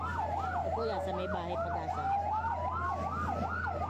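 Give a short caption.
Two fire truck sirens sounding together without a break.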